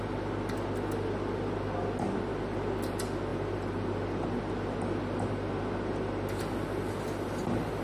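Stainless-steel print-head cover of a Videojet 1000-series continuous inkjet printer being loosened and pulled off by hand: a scatter of light metal clicks and taps, the sharpest about three-quarters of the way through, over a steady low hum.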